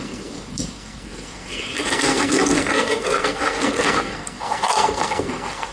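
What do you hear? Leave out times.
Pastry brush scraping over the ridged grid plates of a waffle maker, brushing on melted butter in quick short strokes.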